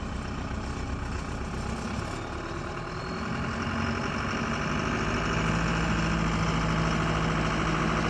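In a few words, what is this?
drill rig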